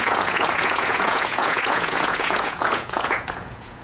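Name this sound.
audience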